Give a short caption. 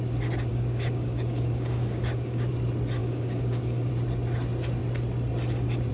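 Felt-tip marker writing on paper: faint, irregular scratches and squeaks of the pen strokes, over a steady low hum.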